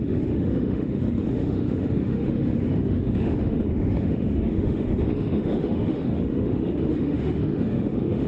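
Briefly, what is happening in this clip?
Yamaha Grizzly 700 ATV's engine running under way.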